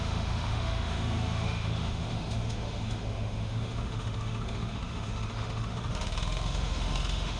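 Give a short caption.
Diesel engines of a Swaraj 744 FE tractor and a JCB 3DX backhoe loader running steadily close by during mud loading, with a few faint knocks.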